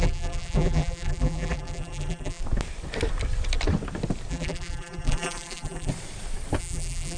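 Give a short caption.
Small boat on light chop.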